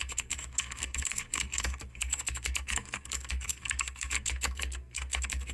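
Keyboard typing clicks as a search query is typed out: quick, irregular taps, several a second, with brief pauses about one and a half and four and a half seconds in.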